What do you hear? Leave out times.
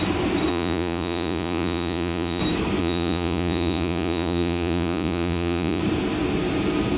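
Steady hum and air-conditioning noise of a Taichung MRT Green Line metro train standing at a station platform.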